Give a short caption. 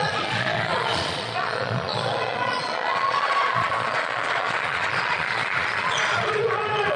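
Basketball being dribbled on a hardwood gym floor during play, with voices calling out, all echoing in a large gymnasium.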